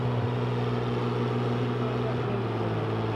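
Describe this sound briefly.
Volvo BM 800 tractor's engine idling steadily, hitched to the pulling sled before its run.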